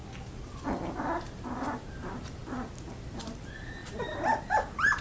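Eighteen-day-old Labrador Retriever puppies whimpering: a few short, rough cries about half a second in, then a quick run of high-pitched squeals near the end, the loudest part.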